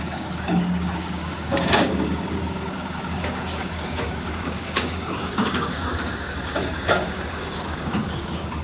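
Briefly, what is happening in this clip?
Heavy diesel engines of a Hitachi hydraulic excavator and dump trucks running steadily, with irregular clunks and crashes as soil and rocks are loaded into a steel dump-truck bed.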